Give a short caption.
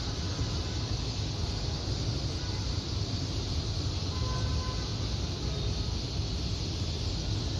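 Thousands of small birds chattering together as they settle to roost in one tree, a continuous dense din, over the steady rumble of city traffic.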